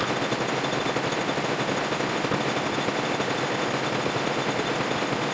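Manual metal lathe running with a steady, fast rattle.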